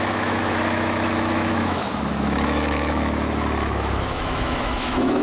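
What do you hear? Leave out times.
Off-road truck's diesel engine working hard under throttle. Its pitch rises and falls and holds steady at several levels, with a few abrupt breaks.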